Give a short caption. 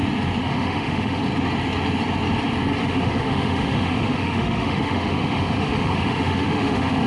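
Yanmar AW70 rice combine harvester running steadily under load: its diesel engine and threshing machinery make a continuous mechanical drone.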